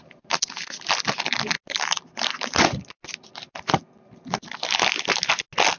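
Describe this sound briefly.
Crinkly plastic-foil wrapper of a trading-card pack rustling and crackling as it is handled and opened, along with cards being shuffled, in two long stretches of crackling with a short pause between them.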